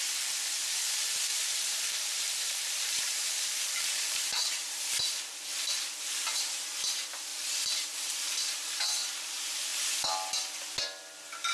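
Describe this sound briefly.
Vegetables and roast pork sizzling steadily in a hot wok.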